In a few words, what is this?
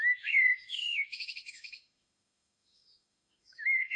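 songbird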